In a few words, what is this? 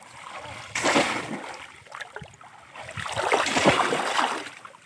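water splash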